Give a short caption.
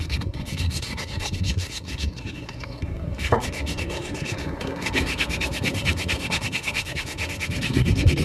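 Brake pads being worked out of a 2013 Ford Escape's front brake caliper.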